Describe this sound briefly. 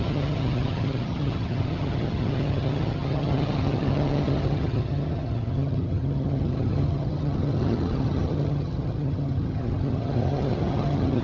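Super Decathlon's four-cylinder Lycoming engine and propeller droning steadily, heard from inside the cockpit.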